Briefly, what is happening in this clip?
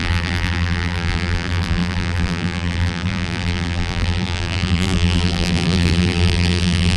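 Toy electric train running on a plastic track.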